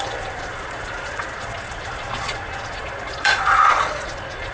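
Tomato-onion gravy with koftas bubbling at the boil in a metal pan, a steady soft fizz. About three and a half seconds in, a ladle clinks once against the pan and stirs briefly.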